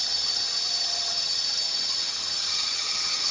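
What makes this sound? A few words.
milling machine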